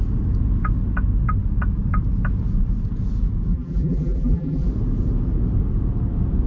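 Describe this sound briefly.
Steady low rumble of road and tyre noise heard inside the cabin of a 2021 MINI Cooper S E ALL4 Countryman plug-in hybrid on the move.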